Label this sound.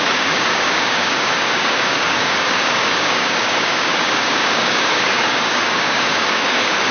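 rain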